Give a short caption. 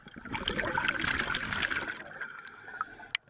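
Scuba diver breathing through a regulator underwater.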